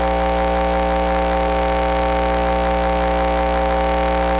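A steady electrical hum made of several fixed tones, with nothing else over it.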